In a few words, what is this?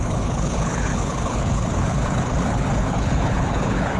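truck engine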